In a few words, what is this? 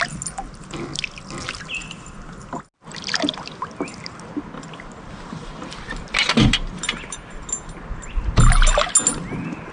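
fish splashing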